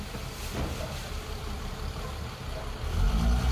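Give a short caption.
Ford Cargo tipper truck's diesel engine running and revving in swells while the raised dump body comes down, with a few knocks and a short air hiss.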